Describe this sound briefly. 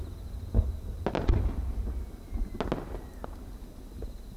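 Japanese aerial fireworks shells going off: sharp bangs, each with a short echo.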